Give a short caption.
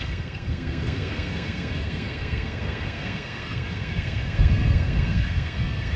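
Freight cars of a slow-moving coal train rolling through a curve, with faint, thin, steady high squealing from the wheels on the rails.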